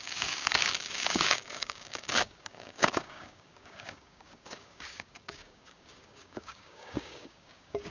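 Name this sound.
birch bark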